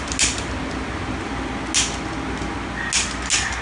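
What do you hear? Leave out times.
Handheld spring-loaded chiropractic adjusting instrument firing against the shoulder and upper back.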